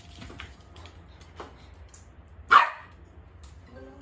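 A poodle barks once, short and sharp, about three seconds in.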